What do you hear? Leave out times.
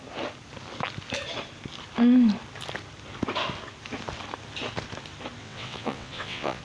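Close-miked chewing of a crunchy cookie, with many small crunches and mouth clicks.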